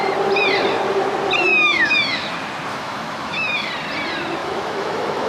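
Kea calling: several loud, downward-sliding, cat-like cries, in pairs, the loudest about two seconds in. A low steady hum lies under them; it fades about midway and comes back near the end.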